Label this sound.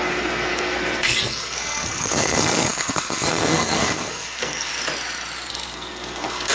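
angle grinder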